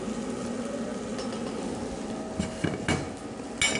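Low steady kitchen background, then a few sharp knocks and clicks of a metal cheese grater and utensils set on the steel worktop in the last second and a half.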